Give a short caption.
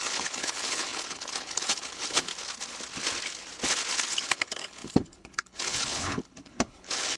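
Clear plastic packaging crinkling and rustling as a new BMW E46 front lower control arm is unwrapped by hand, with scattered sharp clicks and knocks.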